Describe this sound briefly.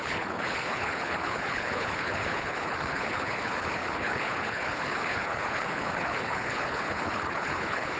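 Loud, steady rush of airflow on the microphone of a camera carried by a radio-controlled plane in flight, mixed with the plane's motor and propeller.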